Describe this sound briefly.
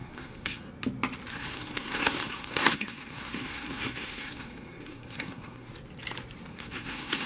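Thin clear plastic bag crinkling and rustling as it is handled and opened, in irregular bursts, with a few sharp clicks along the way.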